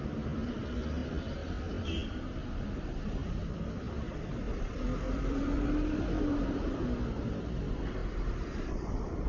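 City street traffic: motor vehicles running past with a steady low rumble and tyre hiss. A vehicle's engine note rises and then falls as it passes in the middle, and the hiss drops away suddenly near the end.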